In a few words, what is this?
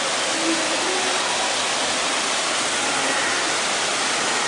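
waterfall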